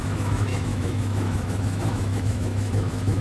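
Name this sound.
coloring on paper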